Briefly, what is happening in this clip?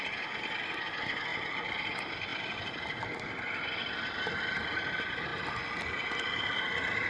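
HO-scale model train running along its track, heard from on board.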